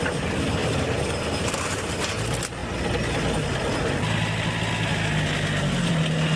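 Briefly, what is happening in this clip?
Farm machinery running: a round baler-wrapper working with its tractor.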